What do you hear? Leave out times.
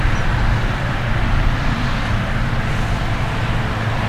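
Claas Lexion 770 TT combine harvester and a Fendt 936 tractor with grain cart running together in the field: a steady low engine drone with a broad hiss above it.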